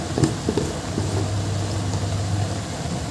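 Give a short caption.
Chinese cabbage and shrimp sizzling steadily in a wok.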